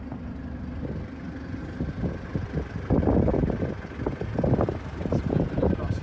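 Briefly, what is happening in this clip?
A vehicle engine idling with a steady hum.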